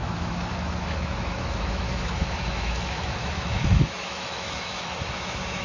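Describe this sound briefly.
Steady motor-vehicle engine hum, with a few short sharp knocks.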